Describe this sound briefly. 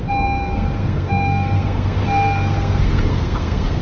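Car engine and road noise heard from inside the cabin while driving off and pulling away.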